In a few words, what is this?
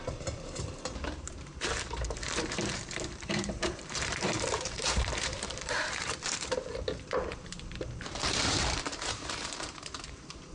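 pot lid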